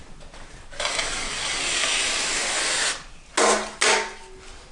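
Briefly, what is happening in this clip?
Drywall knife scraping along a tape-on corner bead, squeezing out and wiping off runny joint compound. There are a few sharp knocks.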